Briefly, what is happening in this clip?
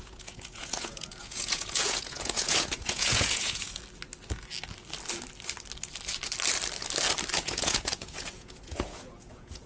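Plastic foil wrappers of Donruss basketball card packs crinkling and tearing as packs are ripped open by hand, in several short spells with quieter handling between.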